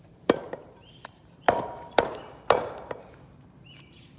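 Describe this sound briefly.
Butcher's cleaver chopping goat meat on a round wooden log block: about a dozen sharp chops at an irregular pace, some in quick pairs, each blade landing with a short thud into the wood.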